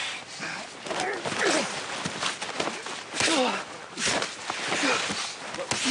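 Two men grunting, gasping and breathing hard as they wrestle on snowy ground, with bodies scuffling and two sharp knocks about three and a half and five and a half seconds in.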